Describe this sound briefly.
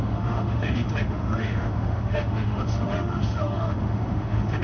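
Steady in-cab drone of a Toyota Tacoma's 3.5-litre V6 with tyre and road noise at highway speed.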